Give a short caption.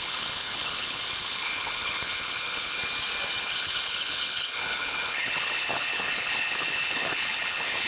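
A bandsaw running and cutting a curve through a wooden board.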